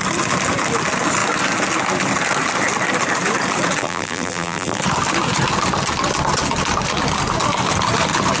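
Hooves of a group of gaited horses on a paved road: a steady stream of many quick, overlapping clicks.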